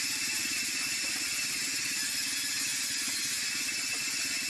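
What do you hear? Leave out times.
Sawmill band saw running steadily as logs and boards are fed through the blade, a constant high whine over a lower motor hum.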